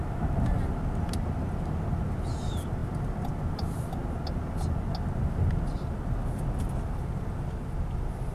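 Steady low road and engine rumble of a car cruising on a freeway, heard from inside the cabin, with a few faint ticks about halfway through.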